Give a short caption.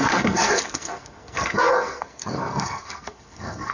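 Dogs barking during rough play.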